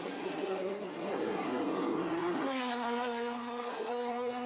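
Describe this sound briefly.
Racing sports cars going past at speed on a circuit.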